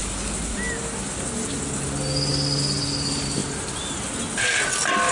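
Outdoor ambience with a steady hiss and a few brief bird chirps, then a short, loud clatter near the end.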